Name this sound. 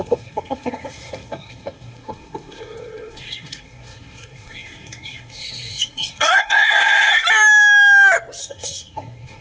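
rooster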